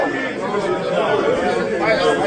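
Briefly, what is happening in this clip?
Several men's voices talking over one another in an indoor crowd, unclear chatter with no single voice standing out.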